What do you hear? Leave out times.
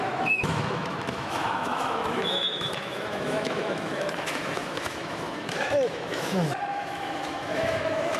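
Indoor football kicked and bouncing on a sports-hall floor, giving thuds at irregular intervals amid voices calling out.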